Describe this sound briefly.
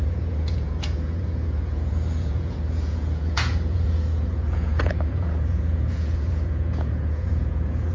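Hunter Lantern Bay 54-inch ceiling fan running steadily.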